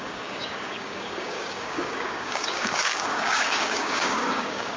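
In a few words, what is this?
footsteps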